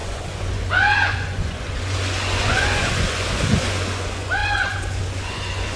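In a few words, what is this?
raven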